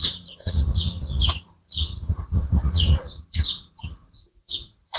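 Close-up eating sounds: wet lip smacks, slurps and chewing as spicy papaya salad with rice noodles and apple snail meat is pushed into the mouth by hand. A quick string of short, squeaky smacks, thickest in the first three seconds, stopping just before the end.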